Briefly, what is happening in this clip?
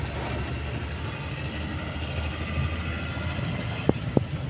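Tipper truck heard from inside its cab as it drives on a rough dirt road: a steady low engine drone, with scattered knocks and rattles as the cab jolts over the bumps.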